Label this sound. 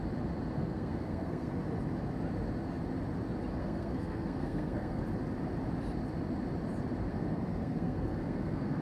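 airliner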